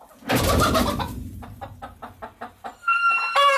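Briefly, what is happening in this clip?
Cheonggye chickens clucking and calling.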